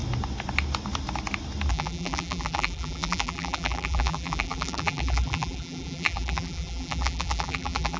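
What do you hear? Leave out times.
Fast, continuous typing on a split mechanical keyboard with a clear case.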